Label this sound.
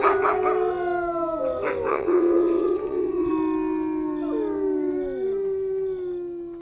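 dog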